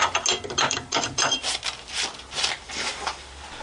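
Irregular sharp metallic clicks and clinks of steel tooling being handled and a drill chuck fitted into a milling machine's spindle, thinning out towards the end.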